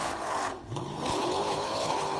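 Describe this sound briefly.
Dodge Challenger doing a burnout: the engine is revved hard, its pitch rising and falling again and again as the rear tyres spin and smoke.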